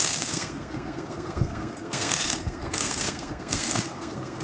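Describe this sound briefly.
Stick (arc) welding tack welds on steel tubing.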